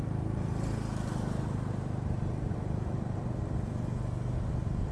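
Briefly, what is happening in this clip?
A motorcycle taxi's small single-cylinder engine running steadily while riding along a road, heard from the bike itself.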